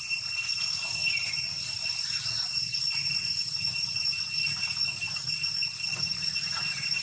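Steady, high-pitched drone of insects, unbroken and even, with a low hum beneath it.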